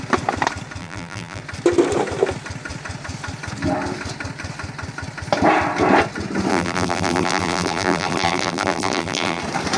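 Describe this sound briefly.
Small engine driving a grinder that crunches up cassava, running steadily with continuous grinding.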